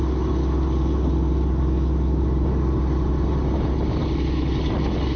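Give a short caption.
A fishing boat's engine running steadily under way, a loud, even drone that holds one pitch.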